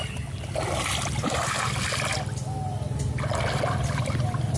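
Water trickling and splashing as a fishing net's wet rope is hauled in by hand from a pond, in uneven bursts.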